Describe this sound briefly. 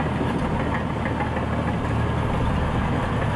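Diesel engines of a Shantui DH17C2 bulldozer and a Shacman dump truck running steadily as they work.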